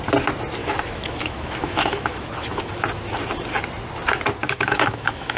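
Plastic side cover of a Poulan chainsaw being pressed onto the saw body over the bar and chain: scattered clicks and knocks of hard plastic against plastic, with a quick run of clicks about four and a half seconds in.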